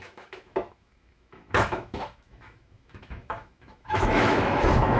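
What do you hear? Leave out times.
Travel trailer's curved sliding shower door with frosted panels being handled: scattered clicks and a sharp knock.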